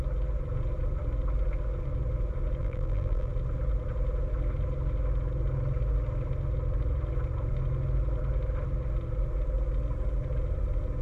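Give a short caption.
A boat's engine running at a steady speed: a constant low rumble with a steady hum over it.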